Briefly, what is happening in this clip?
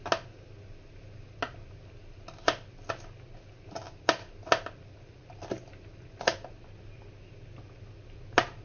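Kitchen knife slicing a green bell pepper on a plastic cutting board.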